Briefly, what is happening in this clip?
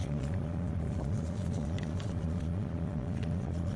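Refrigerated drink vending machine humming steadily with a constant tone. Several times its bill acceptor gives short whirring squeals as it draws in a dollar bill.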